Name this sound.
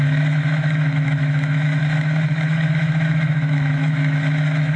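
race car engine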